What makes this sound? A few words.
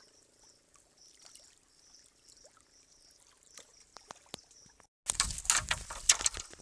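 handling noise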